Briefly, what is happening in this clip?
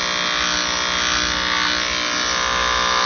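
Wahl electric dog-grooming clippers running steadily while trimming a dog's coat: one even buzzing hum throughout.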